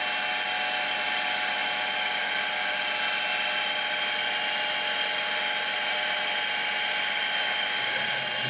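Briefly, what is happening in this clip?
Dremel rotary tool on a CNC mill spinning a small cutter through a wood block: a loud steady high whine with cutting noise.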